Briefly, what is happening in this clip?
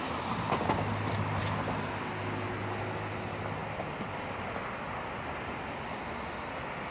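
Exhaust of a 2015 Ford Mustang fastback driving past and pulling away.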